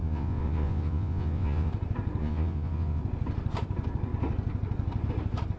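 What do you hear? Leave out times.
Vintage belt-driven threshing machine running steadily while sheaves of grain are fed into it: a dense mechanical din with a fast, even pulse underneath and a few sharp clicks.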